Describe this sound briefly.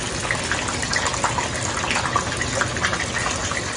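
Hot oil sizzling and crackling steadily as shrimp tempura deep-fries in a small saucepan.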